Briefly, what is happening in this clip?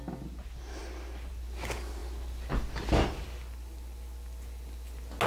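Kitchen utensils clattering on a wooden cutting board while a pizza is cut with a rolling pizza cutter and a long kitchen knife.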